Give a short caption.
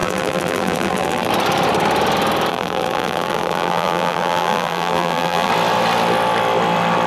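British Seagull Forty Plus single-cylinder two-stroke outboard motor running in a bin of water.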